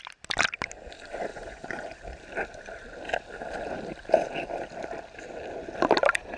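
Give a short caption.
Water lapping at a waterproofed GoPro at the surface.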